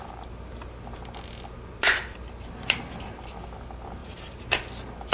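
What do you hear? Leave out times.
Hard plastic clicks and taps of a SUPCASE Unicorn Beetle Pro rugged phone case being handled, its fold-out kickstand being flipped: a dozen or so scattered sharp clicks.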